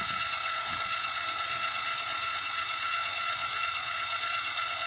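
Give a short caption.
SuperPowerJack QARL3636+ satellite-dish actuator running: its electric motor and gearbox give a steady whine as they swing the dish along its polar-mount arc.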